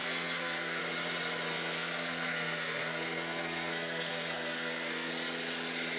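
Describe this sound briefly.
Ventrac 4520Z compact tractor's engine running steadily with its KC180 stump grinder attachment.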